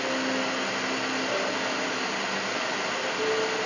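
Propane torch hissing steadily, with a cordless drill whirring as it spins a brass rifle case in the flame to anneal it.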